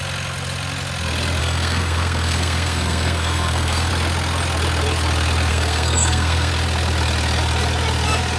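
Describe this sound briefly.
Bulldozer's heavy diesel engine running, its pitch and loudness shifting several times as the load changes.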